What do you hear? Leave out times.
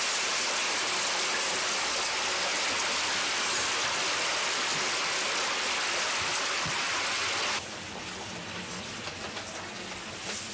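Whole chickens deep-frying in a vat of hot oil, a loud, steady sizzle.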